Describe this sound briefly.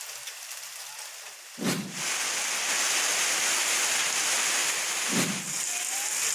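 Rain falling steadily.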